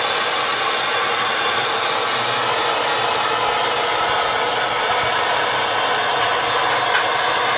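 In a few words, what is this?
blow torch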